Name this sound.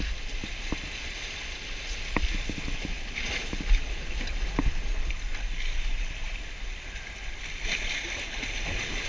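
surf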